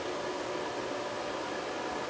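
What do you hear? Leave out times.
Blow dryer running steadily on a dog's coat: a constant rush of air with a steady whine of several tones from its fan motor.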